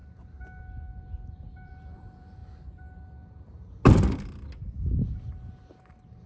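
A car panel being shut: one heavy thunk about two-thirds of the way in, followed a second later by a softer, duller thump.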